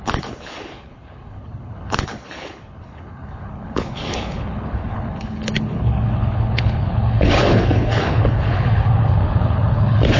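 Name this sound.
pistol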